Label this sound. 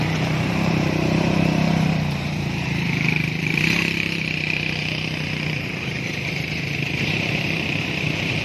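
ATV engine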